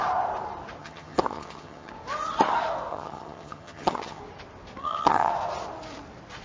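Tennis rally: racket strikes on the ball about every second and a quarter, six shots in all. Every other shot comes with a loud, rising grunt from the player hitting it.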